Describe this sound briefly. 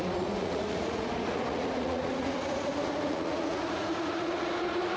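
Moscow metro train pulling out of the platform.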